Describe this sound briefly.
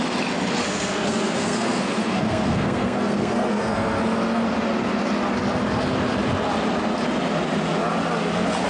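A pack of dirt-track stockcars racing, their engines making a continuous dense din whose pitch keeps rising and falling as the cars accelerate down the straights and lift for the corners.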